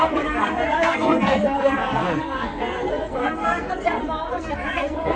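Several people talking at once: overlapping chatter.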